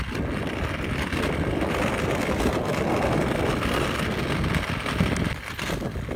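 Steady rushing and rumbling of wind and motion on a moving camera's microphone, easing a little near the end.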